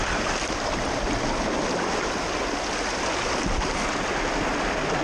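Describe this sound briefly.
River water rushing and splashing along a canoe as it is paddled down a fast-flowing stream.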